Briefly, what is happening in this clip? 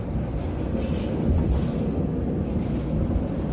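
Tram running along its track, heard from inside the passenger car.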